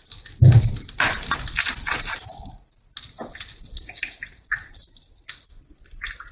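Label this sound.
frying butter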